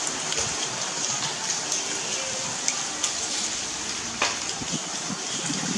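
Oyster shells clicking and knocking as oysters are handled and shucked by hand, a few sharp clicks over a steady watery hiss, the loudest about two-thirds of the way through.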